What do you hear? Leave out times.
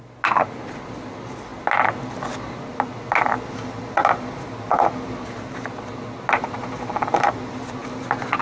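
Cork coasters handled and set down on a wooden surface.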